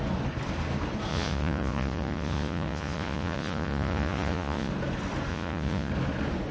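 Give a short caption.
Engine-driven concrete mixer running, its engine droning steadily while the turning drum churns the mix, with scattered knocks and clatters from inside the drum.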